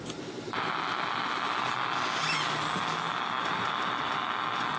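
Static hiss from a Grundig E Traveller VII pocket radio's small speaker, tuned to shortwave between stations. It comes on suddenly about a second in, holds steady and cuts off abruptly near the end, as the radio's muting does while it scans the band.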